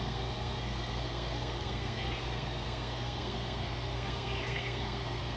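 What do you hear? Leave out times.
A few short, faint budgerigar chirps, spread out, over a steady low hum.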